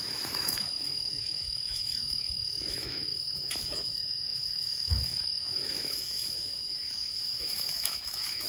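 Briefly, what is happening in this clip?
Steady evening insect chorus, a constant high-pitched drone, with soft rustling of long grass and a couple of faint low bumps.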